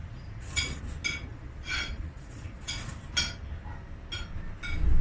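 Spoon and fork clinking against a plate while eating, about nine light ringing clinks spread through. A low thump near the end is the loudest sound.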